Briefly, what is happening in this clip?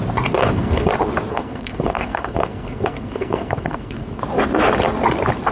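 Close-miked eating of raspberries bitten off a skewer: wet biting and chewing.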